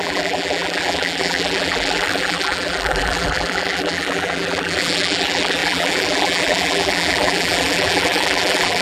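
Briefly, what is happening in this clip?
Zink Schweizer Supervulkan No.12 firework fountain burning.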